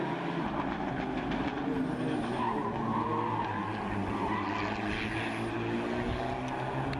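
Rally car engine revving hard up a climb and falling back at gear changes, its pitch rising and dropping again and again under a haze of road noise.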